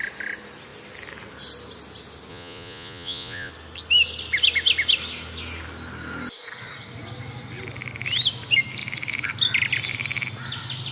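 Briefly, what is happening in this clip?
Birds chirping and singing: a mix of short chirps, whistled notes and rapid trills.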